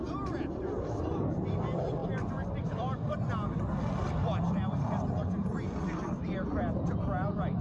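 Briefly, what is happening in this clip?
Distant F-22 Raptor's twin turbofan jet engines giving a steady, loud rumble as it flies across the sky, with people's voices over it.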